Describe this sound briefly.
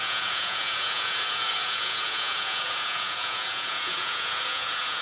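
Sawmill band saw running, its blade ripping lengthwise through a thick board fed past it on the carriage.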